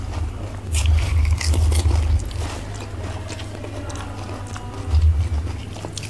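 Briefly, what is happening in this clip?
Crisp fried pani puri shells crunching as they are bitten, with chewing in between. The crunches come irregularly.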